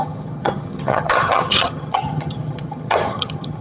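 Scattered light clicks and knocks of small engine parts and tools being handled on a workbench, a few close together about a second in, then single ones spread out.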